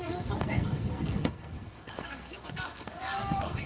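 People talking and calling out, with wind buffeting the microphone and making a low rumble, strongest in the first second and a half.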